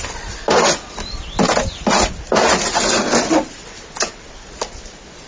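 Wet plaster mix being spread and smoothed on a surface with a hand tool: a few short scraping strokes in the first half, then two light clicks.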